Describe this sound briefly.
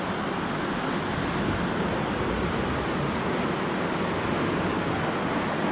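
Steady rushing and splashing of water from the jets and gooseneck spouts of an indoor hydromassage pool.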